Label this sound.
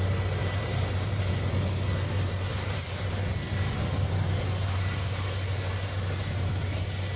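jet engine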